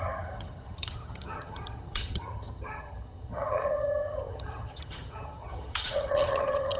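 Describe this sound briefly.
Several drawn-out, pitched animal calls.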